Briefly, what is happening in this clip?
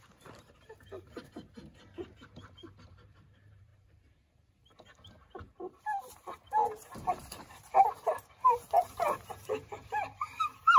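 A dog worrying and dragging a length of white PVC pipe, with scuffling and knocks as it bites and pulls.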